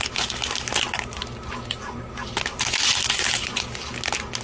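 Thin plastic bags of diamond painting drills crinkling as they are handled, in clusters of small crackles with a short lull a little past the middle.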